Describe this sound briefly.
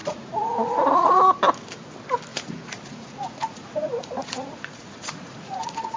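Chickens clucking and calling close by: runs of short, quickly repeated clucks.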